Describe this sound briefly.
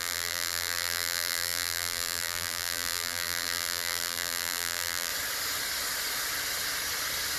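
Polish steam locomotive blowing steam from its open cylinder drain cocks in a steady, continuous hiss, as the engine is cleared through to drive condensed water out of the cylinders.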